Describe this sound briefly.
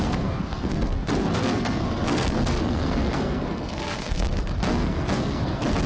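A rapid barrage of aerial firework shells launching and bursting, the booms and crackles overlapping almost without a break and very loud.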